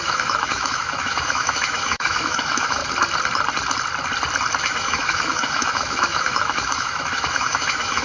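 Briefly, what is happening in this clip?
Steady bubbling and gurgling water from an aquarium's air-driven sponge filter, a dense patter of small bubble pops.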